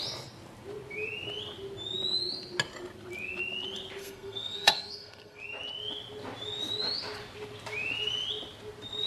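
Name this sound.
bird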